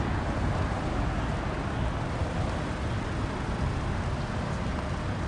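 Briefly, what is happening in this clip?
City road traffic noise.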